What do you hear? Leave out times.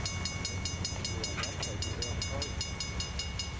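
BNSF GE ES44DC diesel locomotive leading an intermodal freight train on approach: a continuous low rumble of engine and wheels.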